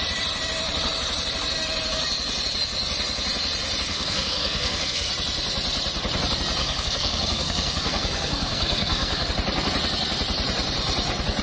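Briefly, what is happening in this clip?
Engine-driven circular sawmill blade ripping a log lengthwise, a steady loud running noise of engine and blade biting the wood.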